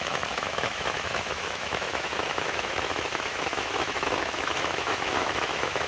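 Steady rain falling onto standing floodwater and wet leaf litter: a dense, even patter of drops that does not let up.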